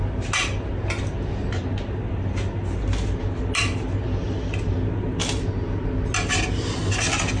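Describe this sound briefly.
Metal spoon clinking and scraping against the inside of a tin can while scooping out dry rolled oats.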